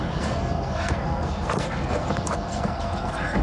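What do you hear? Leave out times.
Cardboard box of a new CV joint kit being handled and opened by hand: a few scattered knocks and rustles.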